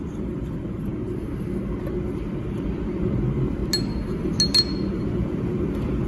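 A machined steel collar being fitted onto a rail drill's steel shaft, clinking against it three times about three and a half to four and a half seconds in, each with a short high ring. A steady low hum runs underneath.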